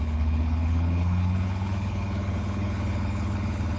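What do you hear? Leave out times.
Cold Volkswagen 2.5 TDI (ACV) five-cylinder turbodiesel, heard from inside the cab, revved in a string of quick throttle blips, each rising and falling in pitch.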